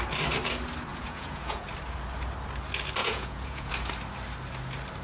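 Artificial fall foliage and small pumpkins rustling as hands shift them in a bicycle basket, with brief crackles about half a second in and again about three seconds in.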